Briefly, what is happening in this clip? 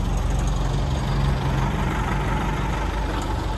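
A wheel loader's diesel engine running steadily under load while its bucket pushes down a masonry wall.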